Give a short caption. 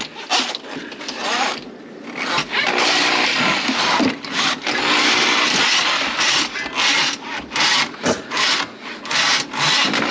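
Irregular scraping and rubbing with sharp clicks.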